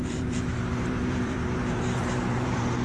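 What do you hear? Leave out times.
Motorcycles riding past on the road one after another, their engines rising and falling in pitch as each goes by, over a steady low engine drone.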